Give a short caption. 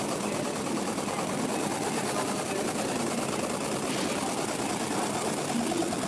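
Laser engraving machine marking a metal disc: a steady, rapid buzzing hiss as the beam works across the metal, with no break.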